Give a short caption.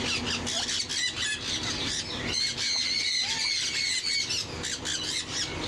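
Caged birds chirping and squawking throughout.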